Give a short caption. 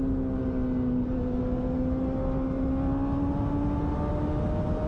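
Yamaha sport motorcycle engine at a steady highway cruise.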